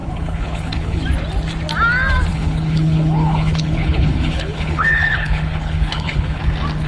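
Children's voices calling out faintly at a distance, a few short rising-and-falling calls, over a steady low hum and rumble.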